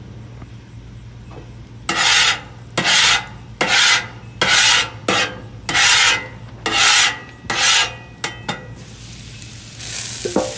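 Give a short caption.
Metal spatula scraping across the steel top of a Blackstone griddle in about eight quick strokes.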